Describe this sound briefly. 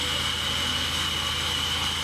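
Sawmill band saw running: a steady machine hum with a continuous high whine over it.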